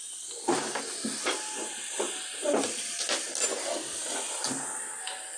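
Baking soda and vinegar foam fizzing steadily as it overflows a plastic bottle, with a run of sharp knocks and clicks over it, the loudest a little past the middle.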